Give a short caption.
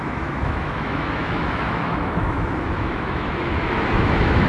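Road traffic at a roundabout.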